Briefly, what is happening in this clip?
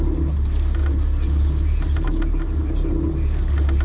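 Sportfishing boat's engines running with a steady low rumble while the boat works a hooked blue marlin alongside.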